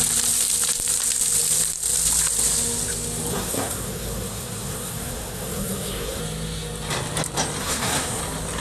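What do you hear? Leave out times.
Sumitomo SH210 excavator's diesel engine running steadily while its bucket pushes and crushes heaps of cut branches and brush, which crack and snap in bursts.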